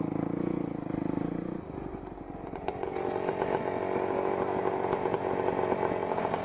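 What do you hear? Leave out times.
Dirt bike engines: a bike ridden slowly over a rough forest trail, its engine note rising and falling with the throttle.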